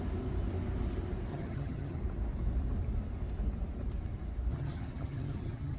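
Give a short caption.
Car driving slowly, heard from inside the cabin: a steady low engine and tyre rumble.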